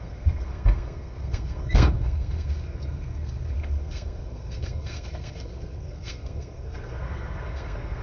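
Two knocks, then one loud bang about two seconds in with a short ring after it, over a low steady rumble.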